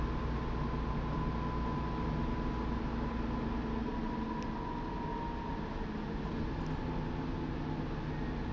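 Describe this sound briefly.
Dennis Trident 2 double-decker bus running on the road, heard from inside the upper deck: a steady engine drone and road noise, with a thin high whine that slowly falls in pitch.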